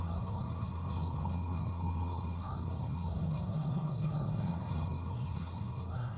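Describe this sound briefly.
Steady, high-pitched insect drone in forest, unbroken throughout, over a low steady hum.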